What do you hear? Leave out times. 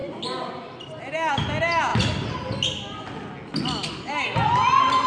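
Basketball game on a hardwood gym floor: the ball bouncing repeatedly as it is dribbled, with sharp footfalls and indistinct shouting from players and spectators, all echoing in a large hall.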